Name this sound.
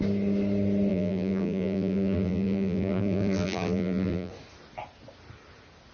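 hum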